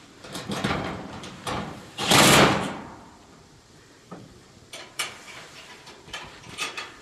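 Metal gazebo roof parts scraping and clanking as they are handled and fitted, with a loud scrape about two seconds in, followed by a few light clicks and knocks.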